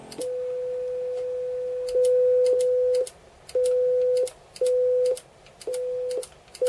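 A steady 500 Hz sine test tone from the Amiga 4000's Paula sound chip, cutting in and out about five times as the audio channels are switched on and off, louder whenever two channels play together. Each switch comes with a sharp click. A faint high 10 kHz square-wave tone sounds briefly at the very start.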